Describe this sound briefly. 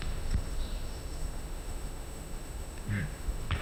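Forest ambience: a steady low rumble with faint, short, high bird chirps and scattered sharp clicks and knocks.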